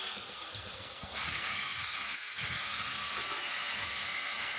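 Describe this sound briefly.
Electric angle grinder with a cutting disc slicing through a steel exhaust pipe.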